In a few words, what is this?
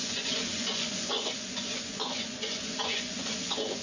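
wok stir-frying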